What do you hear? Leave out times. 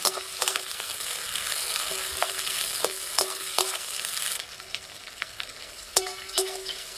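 Chopped onion and garlic frying in hot mustard oil in a kadai (wok), with a steady sizzle while a spatula stirs, scraping and tapping against the pan.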